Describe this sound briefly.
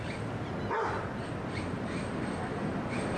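A dog barking in single barks, about fourteen of them at irregular intervals.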